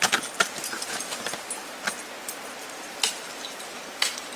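Ice-climbing gear clicking and knocking: a quick cluster of sharp clicks and knocks, then single clicks about once a second, as the climber shifts his planted ice tools and crampons on the ice and the hardware on his harness clinks.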